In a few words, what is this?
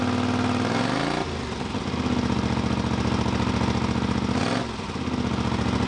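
motorcycle engine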